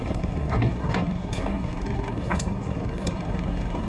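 Steady low rumble of a boat's outboard motor running, with a few scattered sharp clicks over it.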